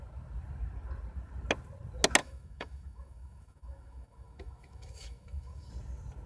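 A few sharp mechanical clicks from a Philips CDC3 car CD changer in disc-loading mode, the loudest a quick pair about two seconds in. A low steady hum sits beneath them.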